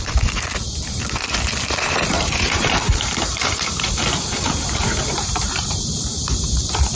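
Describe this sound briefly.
Close-up chewing and crunching of food, with many irregular crackles and clicks.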